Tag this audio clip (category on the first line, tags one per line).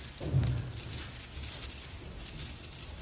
Sound effects > Objects / House appliances
crinkling
tinkle
wire
tinkling
crisp
sparkling
metal
shaking